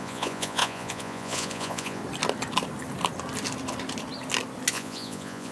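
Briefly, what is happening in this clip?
A cat and a small dog chewing dry kibble: irregular crunches and clicks, close together and uneven throughout.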